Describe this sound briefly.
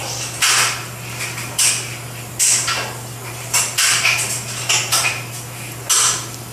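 Cat drinking by dipping a front paw into a bowl of water and licking the water off it.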